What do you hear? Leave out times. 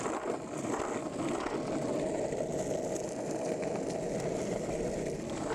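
Longboard wheels rolling on asphalt, a steady rumble.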